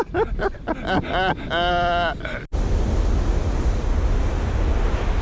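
Voices for nearly three seconds, then a sudden cut to ocean surf breaking on the beach, with wind rumbling on the microphone.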